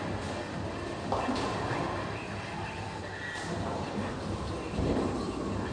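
Bowling alley din: bowling balls rolling down the lanes with a steady low rumble, and pins clattering a few times.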